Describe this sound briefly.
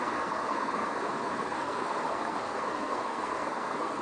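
River water rushing through a small chute, a steady, even hiss.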